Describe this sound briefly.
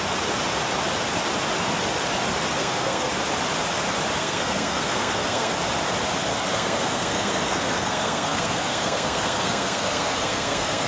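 Waterfall cascading over boulders: a loud, steady rush of falling water.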